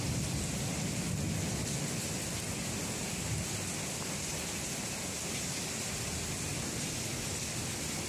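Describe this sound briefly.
Heavy rain falling steadily, with thunder.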